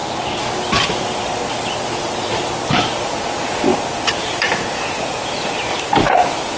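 A few sharp knocks and taps from a level and hand tools being handled against a wooden post, spaced about one and a half to two seconds apart, the loudest a quick double knock near the end.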